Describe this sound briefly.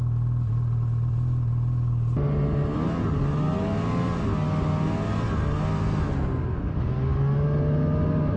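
A few knocks.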